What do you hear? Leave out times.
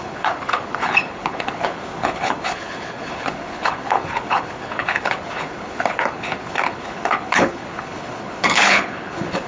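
Scissors snipping through the cardboard backing of a retail blister pack in many short, irregular crisp clicks, with the packaging crackling as it is handled.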